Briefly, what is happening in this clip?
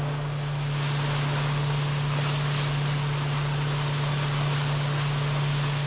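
A sailboat running under engine power: a steady low engine drone with the wake rushing and splashing along the hull.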